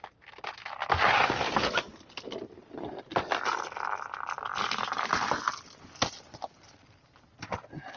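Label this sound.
banana plant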